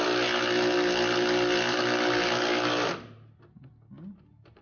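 Cordless power tool motor running steadily as it undoes an anti-roll bar mounting bolt, cutting off suddenly about three seconds in; a few light clicks follow.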